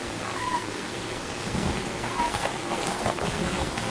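A cat meowing faintly twice, short falling calls about half a second and two seconds in. Faint clicks of the plastic Blu-ray case being turned over come in the second half.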